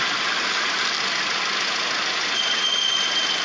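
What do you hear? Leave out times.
Steady outdoor forest ambience.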